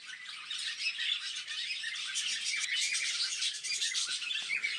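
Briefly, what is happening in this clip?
A flock of budgerigars chattering: a dense, continuous mass of overlapping chirps, warbles and squawks.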